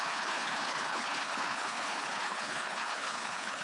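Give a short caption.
A large audience applauding.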